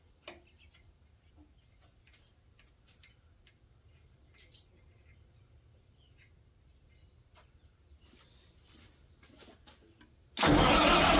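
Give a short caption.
Scattered metal clinks and clicks of a tool chest and a wrench being worked on a generator's fuel filter fitting.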